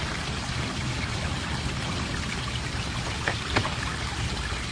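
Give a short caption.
Pond water trickling and splashing steadily.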